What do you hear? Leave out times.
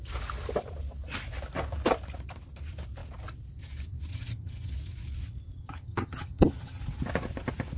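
Dishes being washed by hand in plastic basins: scattered clinks and knocks of metal pans and bowls, with splashing water.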